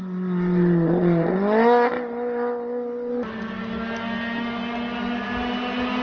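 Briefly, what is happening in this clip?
Rally car engines at high revs passing close by.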